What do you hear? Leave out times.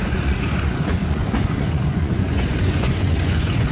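Passenger train running at slow speed, heard from an open carriage window.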